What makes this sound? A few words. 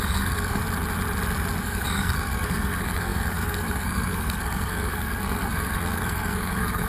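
helicopter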